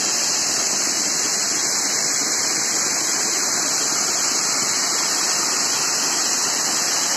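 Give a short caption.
Small waterfall pouring down onto rocks and into a shallow pool, heard close up as a steady, even rush of falling and splashing water.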